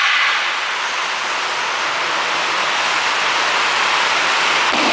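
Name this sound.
wooden swords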